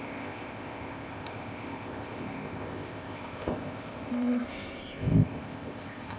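Steady hum of bakery machinery and ventilation. About five seconds in, a heavy wooden door gives a low thump as it is pushed open, followed a second later by a sharp knock.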